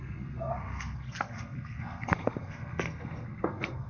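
Irregular sharp clicks and taps from a Yorkshire terrier moving about on a concrete floor, over a low hum that fades about a second in.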